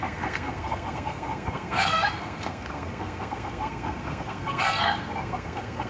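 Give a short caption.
Roosters calling over and over.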